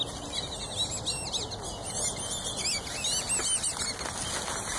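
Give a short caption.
Mixed flock of waterbirds (black-bellied whistling ducks, white ibises and gulls) calling, a continuous chatter of many high, wavering whistles and chirps overlapping one another.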